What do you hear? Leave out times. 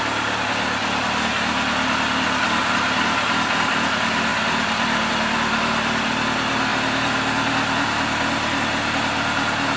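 1997 Suzuki RF900R's liquid-cooled inline-four engine, just started, idling through its Yoshimura aftermarket exhaust.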